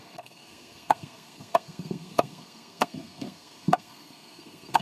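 A knife chopping fish on a wooden paddle blade used as a chopping board: about seven sharp chops at a fairly even pace, roughly one every two-thirds of a second.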